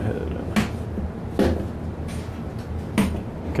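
Four sharp clicks from switches on a furnace control panel, roughly evenly spaced, pressed to simulate a clogged air filter and raise the duct static pressure. Under them is the steady low hum of the furnace blower running.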